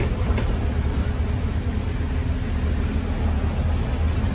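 Inside an ADL Enviro200 MMC single-deck bus on the move: a steady low rumble of engine and road noise.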